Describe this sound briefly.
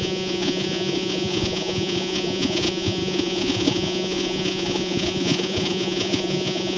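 Steady drone of a Shinano Railway 115-series electric train standing at the platform: its onboard equipment gives a constant hum made of several steady tones.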